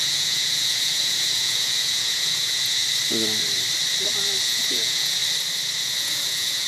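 Chorus of insects in the forest: a steady, high-pitched buzzing drone that does not let up.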